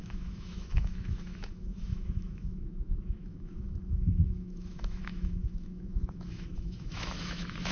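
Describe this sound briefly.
Steady low electric hum of a bow-mounted trolling motor.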